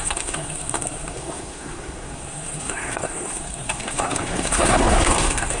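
Domestic pigeons cooing softly in a loft, with a louder, closer burst of sound about five seconds in and a single short tap a couple of seconds before it.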